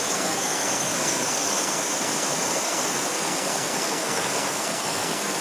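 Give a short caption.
Rocky river rushing over shallow rapids: a steady, unbroken roar of flowing water.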